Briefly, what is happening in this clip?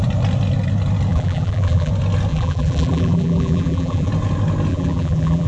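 Ram pickup's Hemi V8 running steadily, idling and creeping along.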